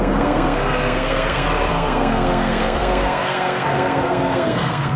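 A car engine revving hard. Its pitch climbs through the first second and a half, dips briefly, climbs again and holds high, then falls away near the end.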